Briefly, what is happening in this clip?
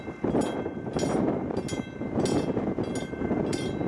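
Diesel-electric locomotive of an approaching passenger train (OSE class 220): engine and wheel rumble that swells and eases. An even, rapid high ticking runs throughout.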